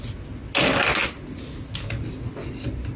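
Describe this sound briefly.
Plastic Mathlink snap cubes being handled and pressed together.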